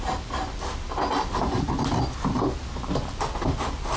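Light, irregular rubbing and tapping as a curved steel band is shifted by hand on a grid-marked plate, with a few soft knocks about a second in and again past the middle.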